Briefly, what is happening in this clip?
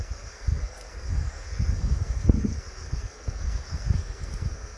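Wind gusting over the microphone.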